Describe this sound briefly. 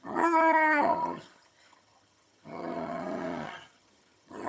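Rough collie puppy moaning as he is rubbed: three long, drawn-out moans, the first the loudest and falling in pitch.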